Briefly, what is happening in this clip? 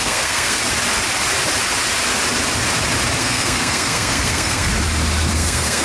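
Touchless automatic car wash spraying high-pressure water over a car: a steady hiss of spray.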